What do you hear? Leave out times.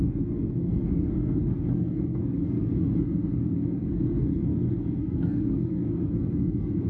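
Steady cabin noise inside a Boeing 737 descending to land: the low drone of the engines and the rush of air past the fuselage, with a faint steady high tone above it.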